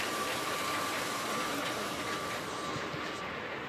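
Latex glove production line machinery running: a steady, loud industrial din with a constant whine and faint rattling ticks.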